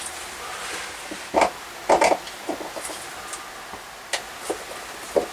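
A few light knocks and clicks of hand tools and plastic parts being handled while working on a Vacuflush toilet's spring cartridge, the loudest a quick cluster of two or three knocks about two seconds in.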